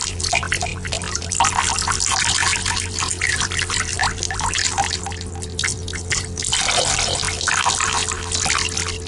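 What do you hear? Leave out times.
Water splashing and dripping.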